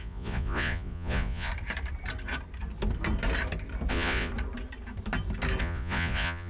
Ruský Potok, Ruský Potok, Slovensko - Studňa
Východné Slovensko, Slovensko, 7 August 2020